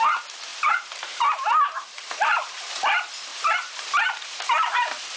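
A puggle whining and yelping in fright at hail, short high cries that bend up and down in pitch, repeating about twice a second, over a steady hiss of falling hail.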